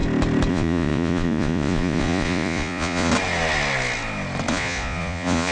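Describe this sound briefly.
1987 Yamaha YZ490's two-stroke single-cylinder engine running and being revved.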